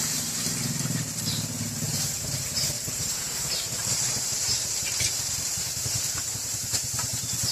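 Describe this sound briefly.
Pot of chicken curry bubbling over an open wood fire, with scattered crackles and pops from the fire.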